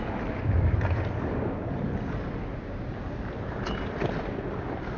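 Ice skates gliding and scraping over a rink, a steady hiss with wind buffeting the camera microphone and a rumble about a second in. Two sharp clicks come about four seconds in.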